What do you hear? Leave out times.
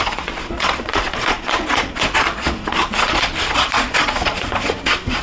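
Scissors cutting through a brown paper grocery bag.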